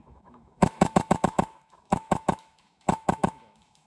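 Airsoft rifle firing three quick bursts of shots, about seven, then four, then four, with a steady whine under each burst, and one single shot near the end.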